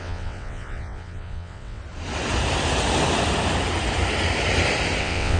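Sea waves washing onto a stony shore, with wind rumbling on the microphone. The surf hiss gets louder about two seconds in.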